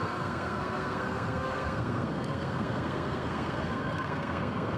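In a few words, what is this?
electric motorbike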